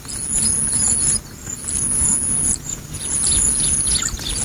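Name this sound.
insect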